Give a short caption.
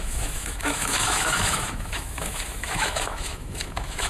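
Small paint roller rolling paint onto a backdrop, a soft rubbing and scraping.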